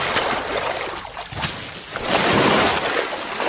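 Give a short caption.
Water splashing and churning in several surges as caiman rush into the water.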